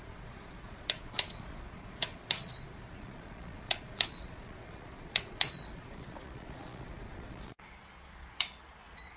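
Four quick pairs of a sharp click and a short high beep, about a second and a half apart over a faint low hum, then one more click and a fainter beep near the end. This fits a DC ceiling fan's receiver beeping as remote-control buttons are pressed to step through its speeds.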